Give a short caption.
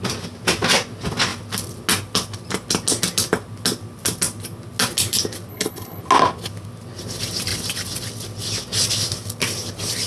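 Close handling noises: clothing rustling and a run of sharp clicks and taps from objects being picked up and set down.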